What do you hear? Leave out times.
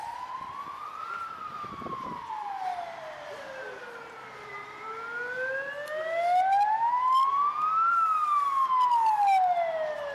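Fire truck sirens.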